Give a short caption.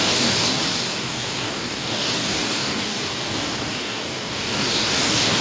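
Strong wind blowing through leafy trees, the leaves rustling in a steady rush.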